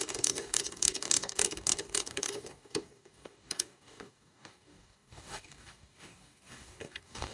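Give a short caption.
Hand ratchet wrench clicking in runs of rapid clicks as the bolts of a motorcycle's rear brake caliper are tightened.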